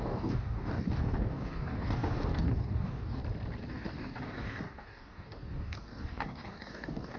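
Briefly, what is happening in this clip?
Mountain bike riding fast down a dirt forest trail: wind buffeting the microphone over tyres rolling on the dirt, with many small clicks and rattles from the bike.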